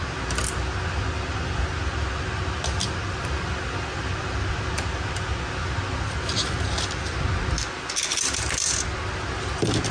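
Small plastic clicks and taps of tweezers and tiny toy food pieces against a miniature plastic plate and tub, with a quick flurry of clicks about eight seconds in.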